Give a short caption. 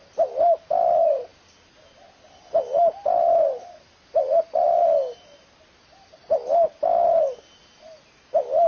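Spotted dove cooing: about a dozen short phrases of a few low coos each.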